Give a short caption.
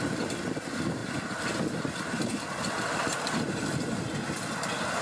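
Deutz-Fahr 6155 tractor running under load while pulling a working power harrow.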